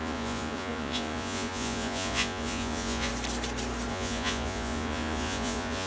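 A gloved hand rubbing motor oil around the inside of a cast-iron engine cylinder bore: soft, uneven rubbing with a few light ticks, over a steady low hum.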